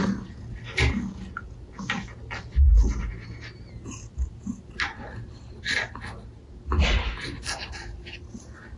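Light taps and knocks of a pencil and a cat's paws on a wooden desk, with a dull thump about two and a half seconds in and a softer one about six and a half seconds in.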